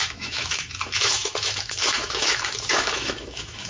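Foil wrapper of a Pokémon trading-card booster pack being torn open and pulled apart by hand, a dense run of sharp crinkling crackles throughout.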